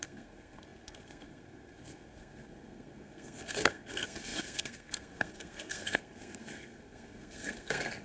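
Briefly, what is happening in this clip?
A die-cast model bus handled on a tabletop.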